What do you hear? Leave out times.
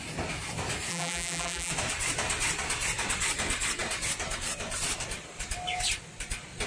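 Aerosol can top dome and cone production machinery running, with the tinplate sheet feeder and press making a fast, even clatter over a steady hiss.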